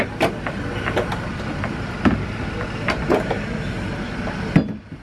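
Scattered knocks and clunks from a small outboard motor being handled and set against the boat's fittings, over a steady background noise. The loudest knock comes near the end, and the background then falls away.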